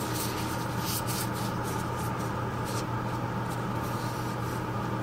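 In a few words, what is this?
gloved hands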